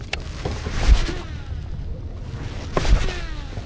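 Two casts with a baitcasting rod and reel, about a second in and again about three seconds in: each a swish with a dull thump, then the whir of the spinning spool falling in pitch as it slows.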